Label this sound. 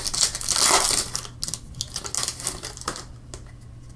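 card pack wrapper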